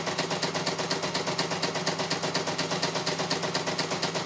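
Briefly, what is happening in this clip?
CNY E900 computerized embroidery machine stitching out a design, its needle striking in a rapid, even clatter that never lets up.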